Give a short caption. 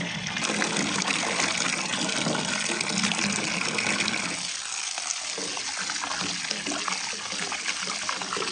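Water running and splashing steadily, with a few abrupt shifts.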